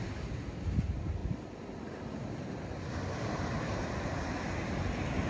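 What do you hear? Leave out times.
Sea waves breaking on a coarse-sand shore and washing up the beach.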